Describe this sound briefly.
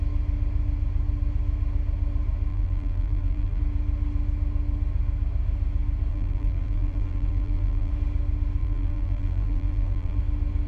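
A boat engine running steadily: a low rumble with a constant hum, unchanging throughout.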